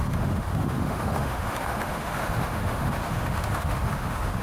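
Wheels of a small dog-drawn car rolling steadily over a gravel path behind a running sled dog team, with wind noise on the microphone.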